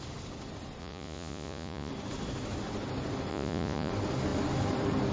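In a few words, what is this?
helicopter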